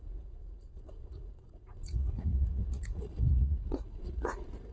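Close-miked chewing of food in a person's mouth: quieter for the first two seconds, then louder chewing with several sharp clicks and crunches.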